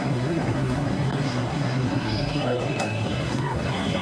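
Busy street ambience: a steady low rumble of traffic with indistinct voices in the background.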